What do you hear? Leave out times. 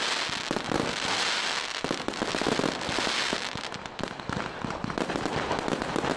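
Consumer fireworks display: a continuous barrage of aerial shells and cake shots bursting, with rapid bangs and crackling, easing off briefly a few times before picking up again.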